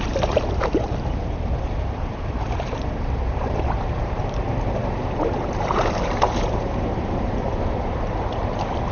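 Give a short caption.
Hooked common carp thrashing and splashing at the surface of shallow creek water during the fight, in a series of splashes.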